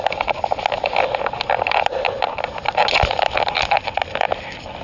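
Irregular knocks, clicks and rubbing noise right at a camera mounted on a dog's harness, as the harness and camera are jostled and handled.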